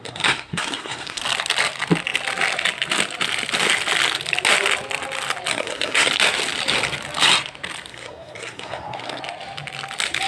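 Clear plastic packaging bag crinkling and rustling as it is handled, with a few sharper crackles scattered through. It settles down near the end.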